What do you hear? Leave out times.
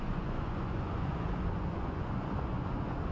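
Steady city road-traffic noise: a continuous wash of passing vehicles with no single one standing out.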